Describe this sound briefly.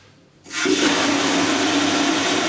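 A few faint clicks and taps.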